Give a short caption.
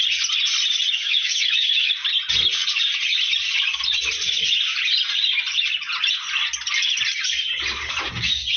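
A flock of budgerigars chattering, with dense, continuous warbling and chirping and harsh squawks.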